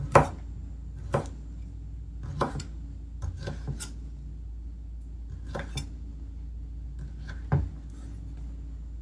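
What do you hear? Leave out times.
Large kitchen knife slicing Chinese sausage on a wooden cutting board: the blade knocks on the board with each cut.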